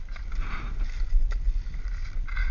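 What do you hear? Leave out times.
Wind buffeting a GoPro's microphone as a steady low rumble, with a few sharp clicks and a knock as the skier handles and plants his ski poles to push off.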